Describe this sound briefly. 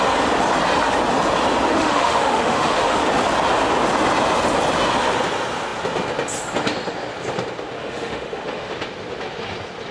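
Two coupled TGV Lyria high-speed trainsets passing at speed.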